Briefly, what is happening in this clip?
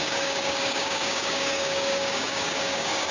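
Prolux X8 Elite backpack vacuum running steadily while vacuuming, a constant rushing noise with a steady motor whine.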